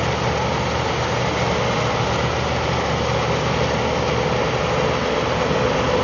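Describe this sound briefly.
New Holland 8060 combine harvester running steadily at work in barley, its engine and threshing machinery giving a constant drone while the unloading auger pours grain into a trailer.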